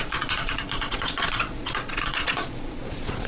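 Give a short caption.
Typing on a computer keyboard.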